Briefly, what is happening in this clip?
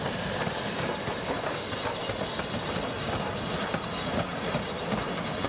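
Steam-hauled passenger train of wooden-bodied coaches running past. The locomotive's working is heard first.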